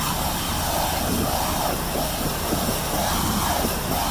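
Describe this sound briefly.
Pressure washer running steadily, its high-pressure jet hissing and spattering against a truck's rear bumper, over a constant low motor drone.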